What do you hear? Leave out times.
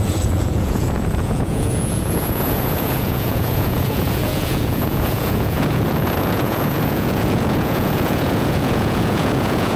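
Drone flying fast.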